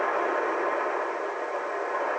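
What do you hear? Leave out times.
Loud, steady hiss.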